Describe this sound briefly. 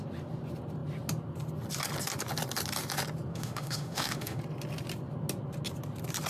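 Paper banknotes being unfolded, flattened and sorted by hand: dense, irregular crinkling and crisp snaps of US dollar bills.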